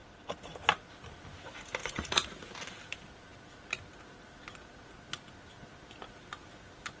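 Scattered small clicks and taps as a circuit board and its new parts are handled and soldered on a workbench, with a quick flurry of clicks about one and a half seconds in.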